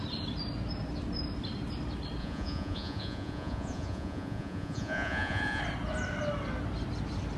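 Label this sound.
rooster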